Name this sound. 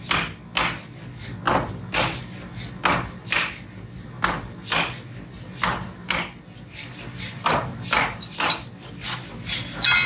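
hammer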